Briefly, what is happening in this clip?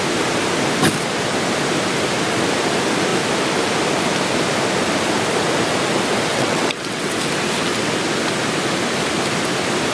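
Steady rushing of a mountain stream running close by: a full, even wash of water noise, with a few faint ticks and brief dips in level.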